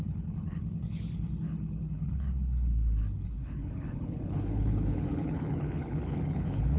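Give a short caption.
Car engine heard from inside the cabin, idling and blipping at low speed.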